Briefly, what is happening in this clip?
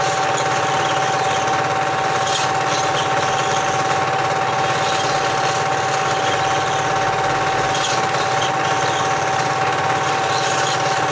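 Cine film projector running: a steady, fast mechanical clatter with a constant whirring hum.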